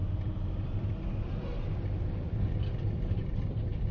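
Steady low rumble of a Maruti Suzuki XL6's engine and tyres heard from inside the closed cabin, the car creeping along in heavy traffic.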